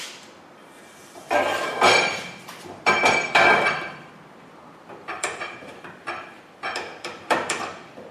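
Metal parts clanking and ringing at an open rear differential: a few loud strikes about one and a half seconds in, followed by a run of lighter clicks and taps. This is the work of fitting the axle shafts and their C-clips.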